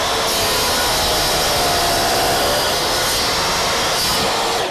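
Kobalt sliding miter saw running, its spinning blade cutting through a piece of wood with a loud, steady whine. The motor starts abruptly, gets a little louder about half a second in, and is switched off near the end, its sound dying away.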